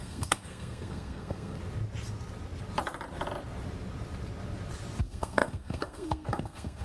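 Table tennis ball clicking off bats and table during a rally in a hall. There are single ticks early on and a quicker run of hits about four and a half to five and a half seconds in.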